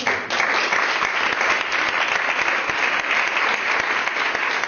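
Audience applauding the end of a talk. The clapping breaks out suddenly just after the start and keeps up steadily.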